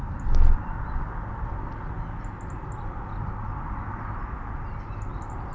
Luttons, UK - bird feeder soundscape ...
bird feeder soundscape ... SASS ... bird calls from ... pheasant ... crow ... red-legged partridge ... robin ... blackbird ... collared dove ... starling ... tawny owl ... wren ... dunnock ... magpie ... house sparrow ... background noise ...
Malton, UK, December 2019